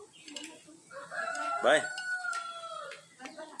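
A rooster crowing once: a single long call of about two seconds, starting about a second in.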